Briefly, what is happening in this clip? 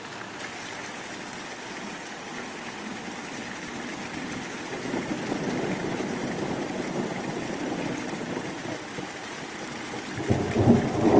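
Heavy rain falling steadily.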